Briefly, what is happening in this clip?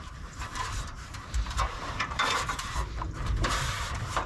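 Irregular rubbing, scraping and knocking of gear handled aboard a small boat.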